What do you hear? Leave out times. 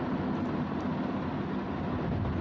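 Steady background hiss and rumble with scattered soft low bumps, and one faint sharp click late on.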